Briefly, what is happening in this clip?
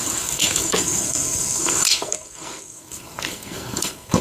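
Hoof shears snipping at a goat's cloven hoof during trimming: irregular sharp clicks and crackling cuts.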